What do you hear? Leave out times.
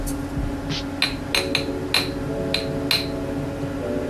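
A metal tool clinking against the inside of a glass jar while stirring a hot caustic soda paint-stripping bath.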